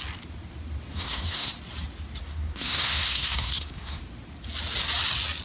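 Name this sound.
fingernails scratching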